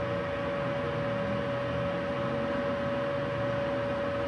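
Multipro MIG-MAG 200G-SP inverter MIG welder switched on and idling, not welding: a steady fan-like hum with one constant high whine.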